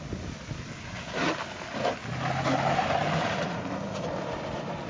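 A lifted full-size sedan's engine running hard under throttle, its pitch stepping up as it powers through the trail. A hiss of spray and flung dirt swells about one and a half seconds in and stays loud for a couple of seconds as the car slides on the loose surface.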